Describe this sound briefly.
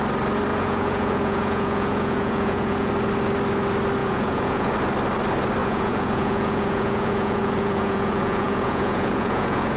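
Car interior noise at steady motorway cruising speed: a steady engine and road drone with low hum tones, heard from inside the cabin.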